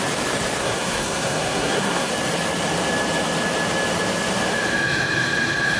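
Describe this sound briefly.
Dassault Rafale's twin Snecma M88 jet engines running at ground idle while the fighter sits and taxies: a steady, high whine over a rush of noise.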